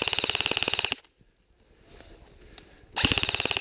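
Airsoft rifle firing full-auto: a rapid, even stream of sharp clicks in two bursts, the first stopping about a second in and a shorter one near the end.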